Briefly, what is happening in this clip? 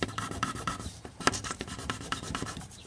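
Graphite pencil scratching on paper in quick, irregular back-and-forth strokes, pressed hard to shade a tree trunk dark.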